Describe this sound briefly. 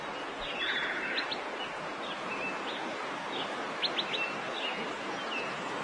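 Yellow-vented bulbuls calling.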